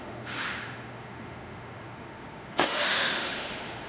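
Pneumatic clicker die-cutting press cycling through a cut of chipboard with a steel rule die: a short hiss about half a second in, then a sharp clack near three seconds followed by about a second of hissing air that fades away.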